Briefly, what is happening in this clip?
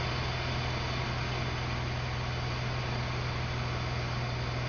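Light aircraft's piston engine and propeller droning steadily in level cruise, heard from inside the cockpit.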